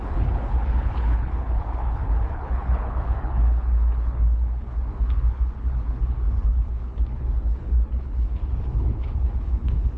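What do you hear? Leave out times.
Wind buffeting the microphone while riding a bicycle, a steady low rumble, with the rolling noise of the bike and small scattered ticks from the path.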